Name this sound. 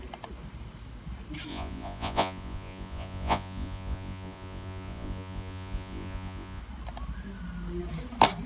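computer mouse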